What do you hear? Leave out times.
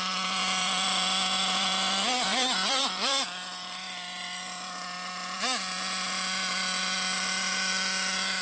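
A nitro RC car's small glow engine, fitted with an aluminium tuned pipe, revving up and down over and over as the car drives and slides.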